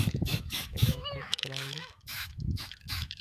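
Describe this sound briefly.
Aerosol spray-paint can spraying paint onto a plastic indicator cover in short, repeated hisses.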